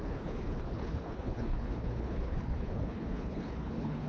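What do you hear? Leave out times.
Creek water flowing, a steady rushing hiss with no breaks.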